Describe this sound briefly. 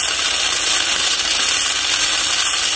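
Arc of a Proteck 250 MIG welder running gasless flux-core wire, crackling and hissing steadily.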